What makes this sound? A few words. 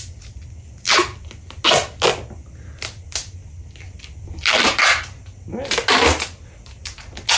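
duct tape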